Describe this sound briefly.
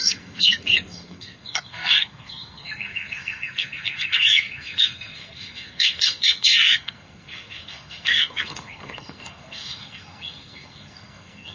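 Juvenile long-tailed shrike chattering in bouts of rapid, scratchy chirps.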